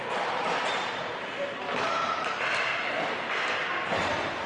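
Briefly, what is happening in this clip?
Youth ice hockey game heard from the stands: spectators' voices and calls mixed with repeated knocks and thuds from sticks, puck and players hitting the ice and boards.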